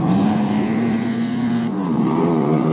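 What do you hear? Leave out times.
Several modified underbone motorcycles racing on a dirt track, their engines revving up and falling back in overlapping, rising and falling whines as they jump and corner.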